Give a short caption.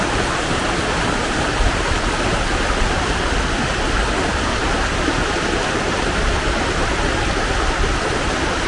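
Rushing water of the Weisse Lütschine, a fast glacier-fed river.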